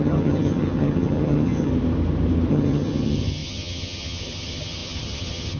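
Low, steady running rumble of a streetcar heard from inside the car. About three seconds in, the rumble stops and a steady high-pitched hiss is left.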